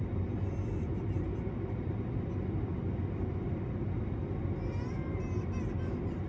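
Airbus A321neo cabin noise in flight shortly after takeoff: a steady rush of engines and airflow with a low hum, heard inside the cabin by the wing.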